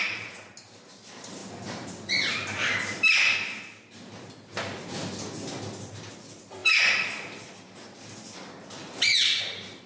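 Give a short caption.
Indian ringneck parakeets squawking.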